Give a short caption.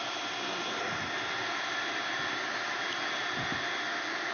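Steady whooshing machine noise with faint high whines, and a few soft low thumps.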